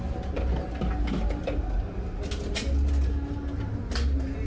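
Barber shop ambience: faint background voices and a few light clicks and knocks, over a low rumble from the camera being moved.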